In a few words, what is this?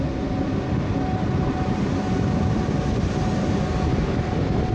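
freight train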